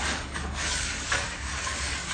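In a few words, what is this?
paint tool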